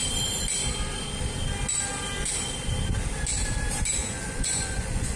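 Sharp metallic clinks of metal striking metal, about ten at irregular intervals, some ringing briefly, over the low steady rumble of a split air-conditioner outdoor unit running.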